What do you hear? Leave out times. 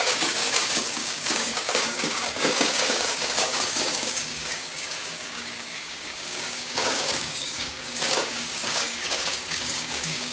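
Upright bagless vacuum cleaner running over carpet, sucking up scattered small hard debris: a steady motor hiss with dense, irregular rattling clicks as the bits are pulled up into the canister.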